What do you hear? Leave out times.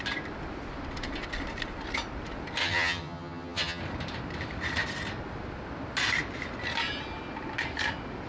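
Stainless steel wood gas stove parts clinking and knocking as they are handled and fitted together.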